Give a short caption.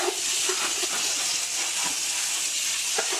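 Water jetting from a garden hose spray nozzle, a steady hiss and spatter as it strikes a riding mower's engine and frame, with a few brief sharper splashes.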